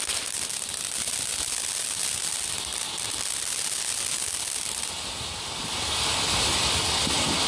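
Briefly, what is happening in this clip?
Two ground fountain fireworks burning at once.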